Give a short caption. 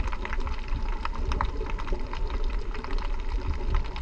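Underwater ambience heard through a GoPro's waterproof housing: a steady muffled rumble of moving water with a scattering of small clicks and crackles.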